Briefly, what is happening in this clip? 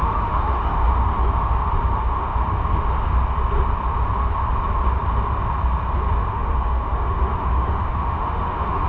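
Motorcycle running at a steady pace while riding, with the engine and wind and road noise.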